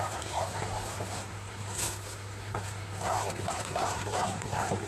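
A spatula stirring thick besan batter in sugar syrup in a metal pan: soft, irregular scrapes and taps against the pan, with a few sharper clicks about two seconds in, over a low steady hum.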